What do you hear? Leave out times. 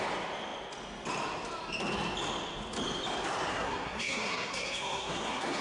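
Squash rally: the ball is struck by rackets and thuds off the court walls again and again, with short high squeaks from the players' court shoes on the wooden floor.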